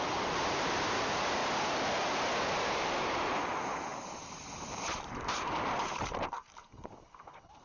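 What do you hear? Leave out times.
Model rocket launch on a D12-5 black-powder motor: a loud, steady rushing roar of the motor burn and the air rushing past the climbing rocket, through a cheap camera taped to its side.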